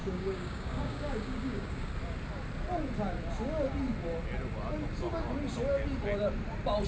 Zhongzheng District, Taipei - Protest
Speech, University professors and students gathered to protest, Sony PCM D50+ Soundman OKM II